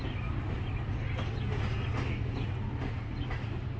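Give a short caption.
Freight cars of a short local train rolling past on the rails, with irregular clicks and knocks from the wheels over a steady low rumble, gradually fading as the train moves away.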